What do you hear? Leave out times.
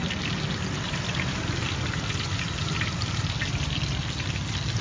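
Battered shrimp fritters deep-frying in a wok of hot oil: a steady sizzle full of fine crackles, over a steady low rumble.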